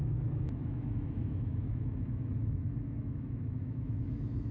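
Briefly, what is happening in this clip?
Car driving, heard from inside the cabin: a steady, loud low rumble of road and engine noise.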